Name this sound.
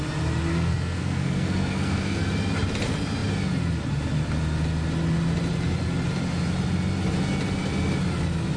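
bus engine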